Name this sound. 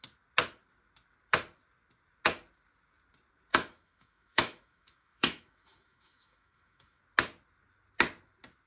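hammer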